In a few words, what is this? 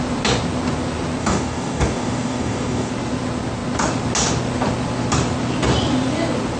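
clicks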